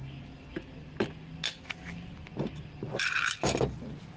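Light metal clicks and clinks of small steel carburetor parts and tweezers against a stainless mesh tea strainer, with a short rattle and then the loudest snap about three seconds in as the strainer's two halves are closed.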